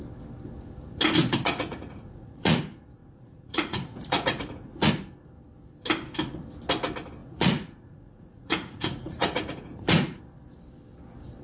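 About fifteen sharp knocks and clacks from a padded chiropractic table as the chiropractor thrusts into the patient's back during a prone spinal adjustment, irregularly spaced, some coming in quick runs of two or three.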